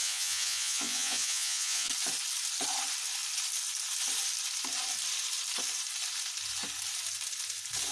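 Parboiled rice sizzling gently in ghee in a nonstick kadhai on a low flame, with a flat spatula scraping along the pan and turning the rice in repeated short strokes.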